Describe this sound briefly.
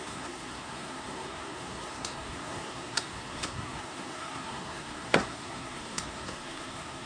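Cheese sauce bubbling hard in an aluminium canteen cup over a hand-sanitizer gel fire in a Crusader cooker: a steady crackling hiss.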